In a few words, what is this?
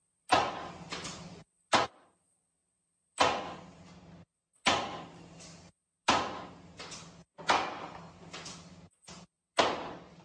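wood knocking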